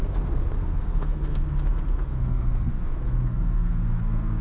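Ford Bronco Raptor's 3.0-litre twin-turbo V6 running at a steady pace, heard from inside the cabin. Under it is a continuous low rumble of the tyres and body on a dirt track, with scattered light ticks.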